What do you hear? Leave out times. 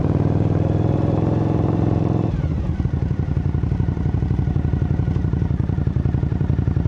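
Suzuki TL1000S's 90-degree V-twin through a Striker carbon exhaust, heard from the rider's seat while riding.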